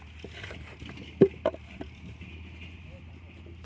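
A few sharp knocks as a mud-coated brick mould is handled and set down on sandy ground, the loudest about one and a half seconds in, over a steady low hum.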